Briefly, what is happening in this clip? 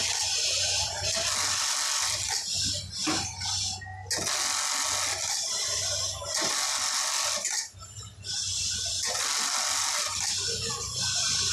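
Industrial bartack sewing machine running repeated tacking cycles.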